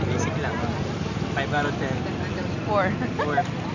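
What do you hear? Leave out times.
Road traffic.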